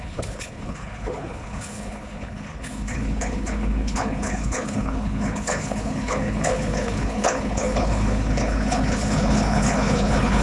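A steel rake scraping and dragging gravel across a track in repeated strokes. About two and a half seconds in, a compact tractor's engine comes in, running steadily and growing louder toward the end as the scraping goes on over it.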